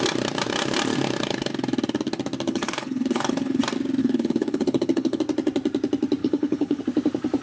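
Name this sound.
ATV engine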